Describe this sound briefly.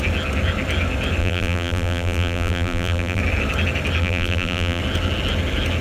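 A chorus of frogs calling in repeated bouts of rapid pulsed croaks, over a steady low hum.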